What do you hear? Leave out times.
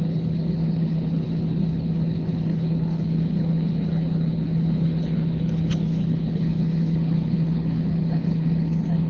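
Airliner cabin noise while taxiing.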